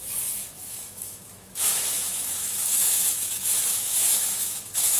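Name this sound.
plastic bag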